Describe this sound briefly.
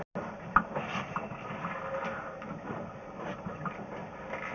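Sewer inspection camera's push cable being fed by hand down the line: scattered light clicks and knocks with rubbing over a low, steady hiss.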